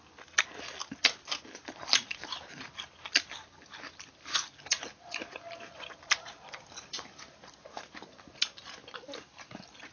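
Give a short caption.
Close-miked eating sounds of two people: chewing and biting food.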